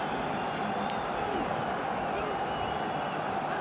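Pitch-side ambience in an empty stadium: a steady hiss of open air with faint, distant voices of players on the field.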